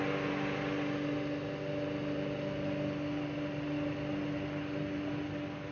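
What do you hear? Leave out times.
1907 General Electric 'Pancake' 12-inch desk fan running on high: a steady motor hum made of several tones under the rush of air from its rewinged brass blades.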